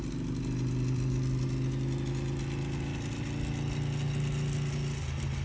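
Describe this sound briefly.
Ducati 1098R's L-twin engine through a Termignoni 70 mm racing full exhaust, running at low road speed. The engine speed rises and falls several times as the throttle is opened and closed.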